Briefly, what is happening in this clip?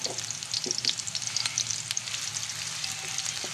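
Garlic and onion sizzling in hot oil in a wok as they are sautéed, with a spatula stirring through them.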